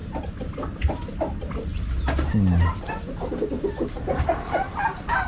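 Chickens clucking now and then, with scattered short clicks and knocks.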